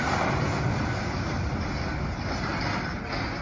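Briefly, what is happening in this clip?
Heavy trucks rumbling, a dense low noise with wind buffeting the microphone.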